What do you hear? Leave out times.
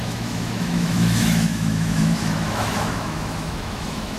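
A motor vehicle engine running over a steady low road rumble.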